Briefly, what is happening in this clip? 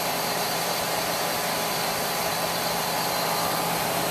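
Rheem RANL 4-ton central air conditioner condensing unit running steadily, its compressor and condenser fan giving a constant hum and whir with a faint high tone. It is running with a correct refrigerant charge at about 10 degrees subcooling, and the installer calls it nice and quiet.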